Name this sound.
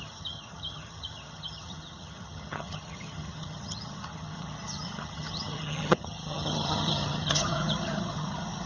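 siren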